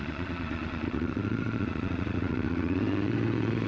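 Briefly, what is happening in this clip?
Triumph Scrambler 1200 XC's 1200 cc parallel-twin engine running in city riding, its pitch rising and falling as the bike accelerates and slows.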